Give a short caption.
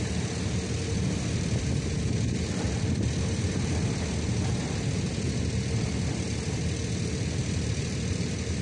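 Heavy construction machinery engine running steadily.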